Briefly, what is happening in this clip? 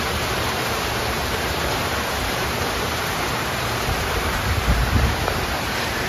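Heavy rain falling steadily on a lawn and trees: an even hiss of rain throughout, with a few brief low thumps.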